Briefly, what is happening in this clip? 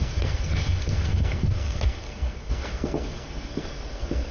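Hands scooping raw minced meat from a ceramic bowl and rolling it into meatballs.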